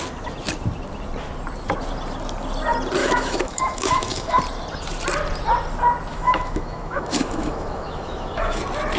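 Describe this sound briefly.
Knife working through a raw goose carcass on a wooden cutting board: scattered sharp knocks and snaps as the blade meets the board and the wing and leg joints are cut through.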